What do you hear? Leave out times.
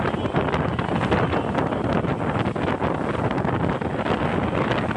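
Steady, loud wind buffeting the microphone of a speeding motorboat, mixed with the boat's engine and the rush of its churning wake.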